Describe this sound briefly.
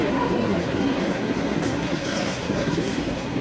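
BNSF double-stack intermodal freight train rolling past: a steady rumble with clickety-clack of wheels over the rail joints from the container well cars and trailer flatcars.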